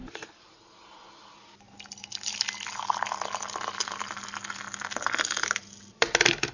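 Liquid poured into a cup, a splashing, bubbling pour that builds over a few seconds, followed by two sharp knocks near the end.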